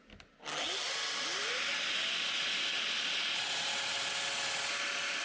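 A few light clicks, then a Festool Domino XL DF700 joiner and its hose-connected dust extractor switch on just under a second in. The joiner's motor spins up with a short rising whine, then both run steadily while the joiner cuts a loose-tenon mortise in a poplar face-frame piece. The noise fades near the end.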